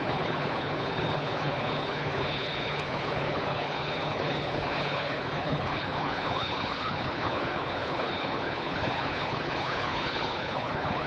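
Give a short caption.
Boeing 787-8 jet engines running steadily at taxi power.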